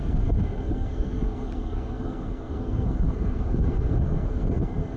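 British Rail Class 150 diesel multiple unit's underfloor Cummins diesel engines idling with a steady drone as the train stands at the platform. Wind gusts buffet the microphone at intervals.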